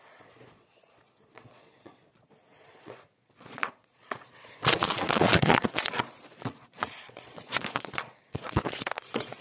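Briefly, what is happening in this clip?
Paper sheets being handled close to the microphone: rustling and crinkling with scattered clicks and knocks.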